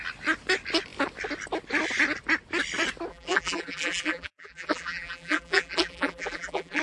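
A flock of ducks, mostly mallards, quacking over and over at close range in a dense chorus of short calls, with a brief break about halfway.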